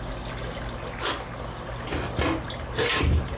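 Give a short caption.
A handful of separate knocks and thumps as a sawn half of a birch log is handled and set upright in a metal folding work stand.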